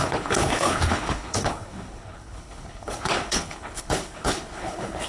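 Paintball markers firing: irregular sharp pops in two strings, with a short lull between them about two seconds in.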